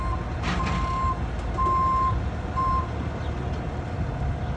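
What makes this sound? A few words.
backup alarm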